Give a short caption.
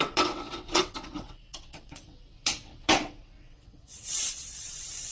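Cooking at a stainless steel pressure cooker: a steady hiss with a few sharp knocks.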